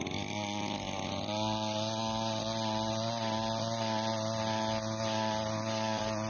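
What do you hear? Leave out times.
Petrol brush cutter (grass trimmer) engine running steadily while a steel blade cuts dry, dead grass.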